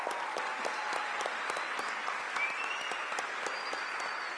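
Audience applauding: a dense, steady clatter of many hands clapping, cutting off suddenly near the end.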